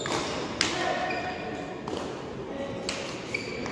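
Hard pelota ball cracking against the frontón wall and floor during a rally, about four sharp hits, each ringing on in the big hall, over a murmur of crowd voices.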